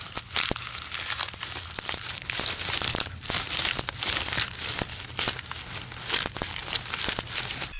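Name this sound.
bird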